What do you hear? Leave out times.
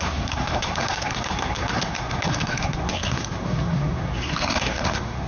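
A flock of domestic tumbler pigeons cooing softly while they peck at gravelly soil, with many small clicks from beaks striking grit.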